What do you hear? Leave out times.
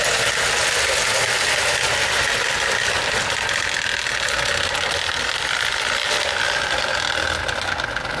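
Marx 666 toy steam locomotive running on O-27 tinplate track, its electric motor whirring and its wheels clattering along the rails.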